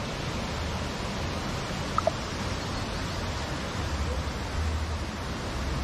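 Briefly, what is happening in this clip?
Charpa Falls, a large waterfall in heavy monsoon-season flow, rushing and crashing over rocks in a steady, dense roar.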